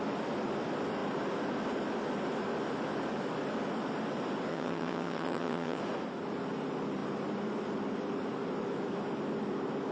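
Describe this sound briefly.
Radial piston engines of a four-engine World War II bomber droning steadily in flight, a loud, even hum with several held tones.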